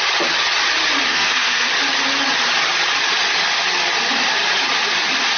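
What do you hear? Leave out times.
Chopped bitter gourd sizzling as it fries in an aluminium kadai, with a metal spoon stirring it and now and then clicking against the pan.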